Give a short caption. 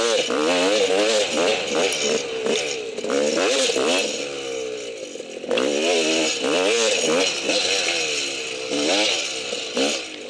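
Enduro dirt bike engine revving up and falling back again and again as the throttle is worked along a tight woods trail. Knocks and rattles come from the bike over the rough ground.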